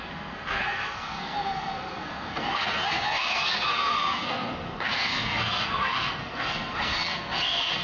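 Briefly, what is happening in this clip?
Twin-motor Arrma Felony RC car driving and drifting on asphalt. Its electric motors whine in repeated glides that rise and fall in pitch with the throttle, over tyre scrub on the road surface.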